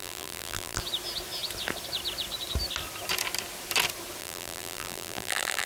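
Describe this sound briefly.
Sharp-tailed grouse dancing on a lek.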